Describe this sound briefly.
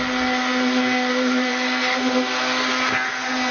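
Corded electric palm sander running steadily with a constant motor hum as its pad scrubs across the hood of a 15 hp Johnson outboard.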